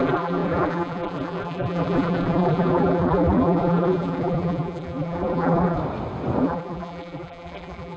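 Thunder rolling in a long rumble with several swells, starting about half a second in and fading near the end, over steady rain.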